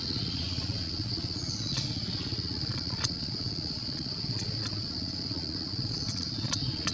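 A steady, high-pitched insect chorus drones over a low, steady rumble, with a few faint clicks.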